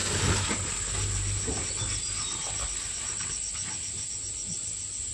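Insects calling: a steady high-pitched trill with a rapid, evenly pulsed chirping over it, and a few faint rustles.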